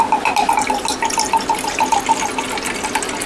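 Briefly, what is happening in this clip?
Maker's Mark whiskey glugging out of its glass bottle into a measuring cup.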